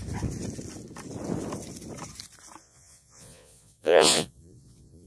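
Dogs playing at close range over a stick: a scuffling noise for the first two seconds or so, then one short, loud outburst from a dog about four seconds in.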